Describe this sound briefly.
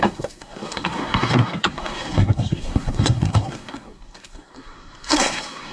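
Irregular knocks, thumps and clicks in a small boat as a wet casting net and a just-caught small carp are handled.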